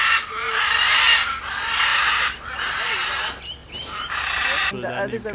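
White cockatoo screeching: about five harsh calls of roughly a second each, one after another.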